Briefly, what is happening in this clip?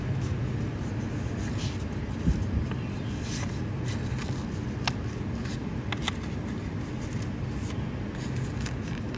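A sheet of paper being rolled into a cone by hand: on-and-off rustling and crinkling.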